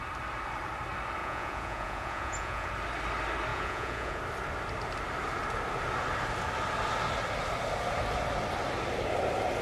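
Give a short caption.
Vehicle traffic.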